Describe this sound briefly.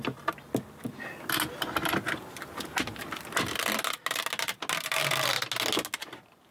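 Irregular plastic clicks, taps and rattles of a 10-inch tablet screen being handled and clipped onto a car stereo head unit.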